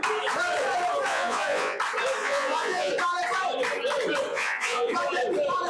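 A congregation praying aloud all at once, many voices overlapping, with hands clapping throughout.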